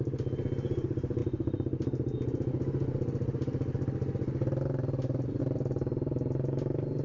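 BMW G310 RR's single-cylinder engine running at low revs in slow traffic, with a fast even pulsing beat; the revs rise slightly about four and a half seconds in.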